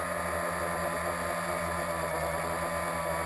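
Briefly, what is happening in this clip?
Blade 350 QX quadcopter's four electric motors and propellers humming steadily, heard up close from the drone itself; the pitch shifts slightly now and then as it holds and turns.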